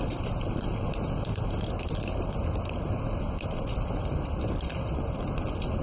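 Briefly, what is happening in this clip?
Wood fire crackling: frequent irregular snaps and pops over a steady low hiss and rumble of the flames.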